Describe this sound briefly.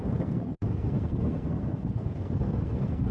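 Heavy wind buffeting the microphone at sea.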